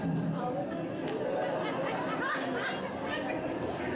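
Overlapping chatter of many audience voices in a large hall, steady throughout, with no single voice standing out.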